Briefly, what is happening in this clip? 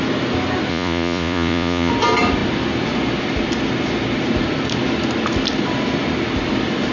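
Cooking utensils knocking and clinking against a metal soup pot while the soup is stirred, over a steady low hum.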